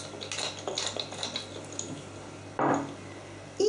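A few faint ticks from a hand pepper mill, then one sharp knock with a short ring as the mill is set down on the table.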